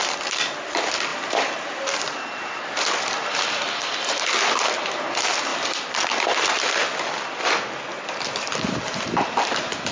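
Plastic grocery packaging, instant-noodle packets and cellophane-wrapped crackers, crinkling and rustling as hands pick up and rearrange them, in irregular crackly bursts that are busiest about halfway through.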